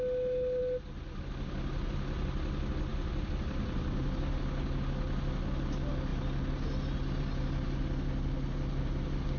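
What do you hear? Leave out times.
Engine running steadily, most likely the fire engine powering its aerial platform.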